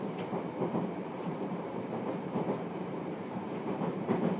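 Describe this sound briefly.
Interior running sound of a JR Kyushu 303 series electric train, heard inside motor car MoHa 303-1 while under way.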